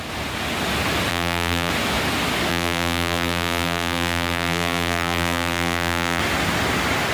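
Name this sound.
waterfall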